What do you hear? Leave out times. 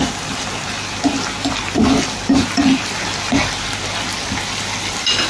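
A spatula stirring and tossing pancit noodles and vegetables in a frying pan: irregular scrapes and knocks against the pan, about ten in all, over a faint sizzle.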